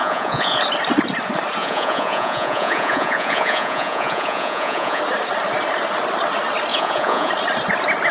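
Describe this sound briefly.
Running water of a stream, a steady rushing.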